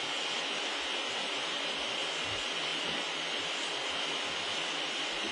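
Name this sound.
water tap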